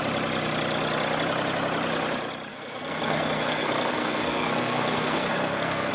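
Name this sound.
motor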